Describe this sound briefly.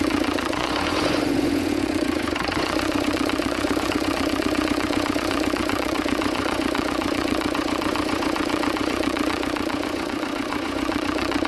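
Massey Ferguson 35 tractor's diesel engine idling steadily after a cold start.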